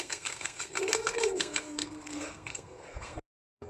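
Rapid light ticking and rustling as a plastic packet of ground nutmeg is shaken and tapped over a pot of meat sauce. The sound stops abruptly near the end.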